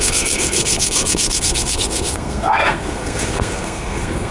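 Palms rubbed briskly together, quick even strokes about ten a second, stopping a little over two seconds in. A short soft noise and a single sharp click follow.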